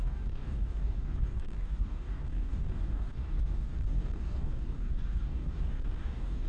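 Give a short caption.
Car driving: a loud, steady, deep road-and-engine rumble.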